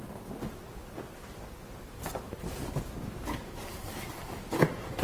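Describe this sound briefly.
Handling a cardboard box with a foam insert: light rustling and small clicks.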